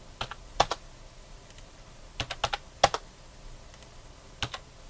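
Light clicks of a computer keyboard and mouse, single keystrokes and small clusters with short pauses between.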